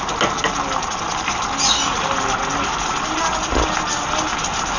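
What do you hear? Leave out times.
A plastic serving spoon scooping creamy chicken and broccoli from a pot onto a plate, making faint scrapes and taps.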